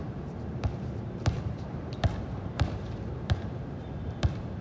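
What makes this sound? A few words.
impact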